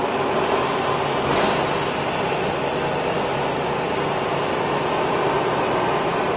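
Cabin noise inside a MAN NL323F A22 bus on the move at low speed: steady engine and road rumble, with a faint steady high whine above it. There is a brief louder rush about one and a half seconds in, as another bus passes alongside.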